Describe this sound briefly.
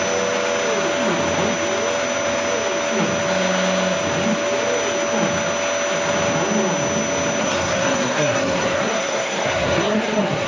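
ShopBot CNC router running a vinyl-cutting job: a loud, steady whirring hum with a steady whine over it. Lower motor whines rise and fall in pitch underneath as the gantry moves the blade.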